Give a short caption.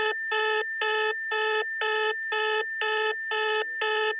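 Custom-made Honduras emergency alert (EAS) alarm tone.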